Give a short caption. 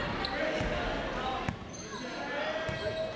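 Basketball game in a gym: a ball bouncing on the hardwood court in a few sharp knocks, under shouts from players and spectators echoing in the hall.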